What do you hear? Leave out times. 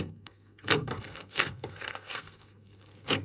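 Hands squeezing, kneading and pulling a large mass of glossy slime mixed with small beads: wet squelches and sharp clicks and pops of trapped air, coming in quick clusters with short pauses.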